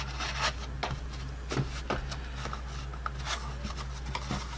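Cardstock tumbler box being handled and its flip top closed: paper rubbing with a few light taps and clicks, over a steady low hum.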